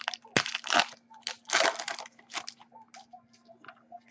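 A foil trading-card pack wrapper being torn open and crinkled by hand: a quick run of crinkling rustles, loudest in the first two seconds, then thinning to a few light handling sounds.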